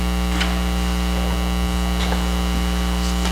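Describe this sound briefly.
Steady electrical mains hum with a few faint handling clicks and paper rustles.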